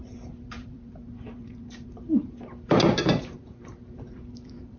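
A person quietly chewing a mouthful of rice-noodle pancit, with faint scattered clicks. About three seconds in, a brief loud burst of clattering noise.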